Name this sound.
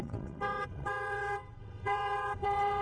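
car horn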